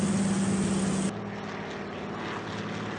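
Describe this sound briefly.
Loud, steady engine drone.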